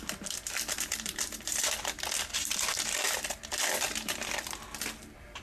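Foil wrapper of a trading-card pack crinkling as it is torn open and crumpled by hand, a run of crackles with the loudest about one and a half, three and three and a half seconds in.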